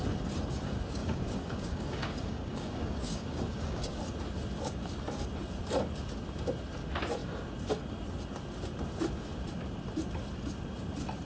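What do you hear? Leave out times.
A 6BA die in a hand die stock being turned down an M3 stainless screw held in a bench vise: faint, irregular metal clicks and scrapes as the die cuts, which is probably the die just changing the thread form.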